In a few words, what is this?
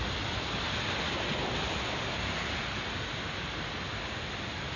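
traffic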